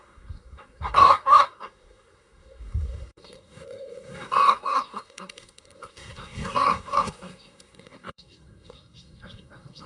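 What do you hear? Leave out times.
Chickens clucking and calling.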